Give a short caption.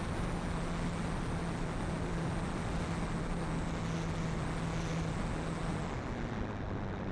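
Air rushing over a keychain camera on a Parkzone P-51D Mustang electric foam model plane, with the steady hum of its brushless motor and propeller.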